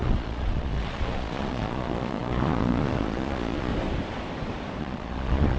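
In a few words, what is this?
ocean waves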